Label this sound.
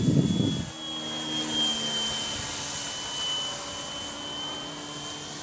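model plane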